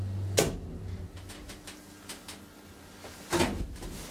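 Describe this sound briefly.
1968 Kone traction elevator.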